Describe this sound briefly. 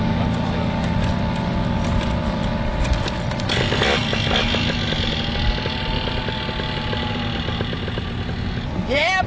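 Paramotor trike's engine and propeller running with a steady drone.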